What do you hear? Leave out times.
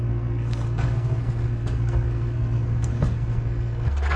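Diesel machine engine running and changing speed a couple of times.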